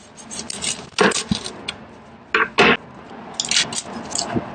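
An onion's dry, papery skin crackling and rustling as it is peeled with a knife over a wooden cutting board. Two sharp knocks come about a second in and again near the three-second mark.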